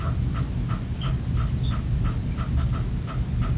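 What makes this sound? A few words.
night animal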